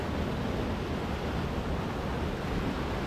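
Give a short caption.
Ocean surf breaking and washing among shoreline rocks.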